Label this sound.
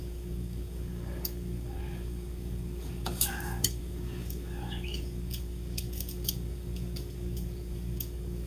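screwdriver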